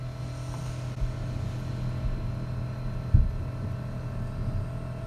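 Steady low hum of a Robo R2 3D printer running, with one short low knock about halfway through.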